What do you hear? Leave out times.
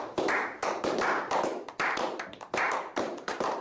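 Slow clap by a small group of men.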